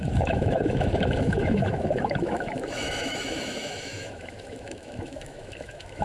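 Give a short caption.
Scuba divers breathing through regulators underwater.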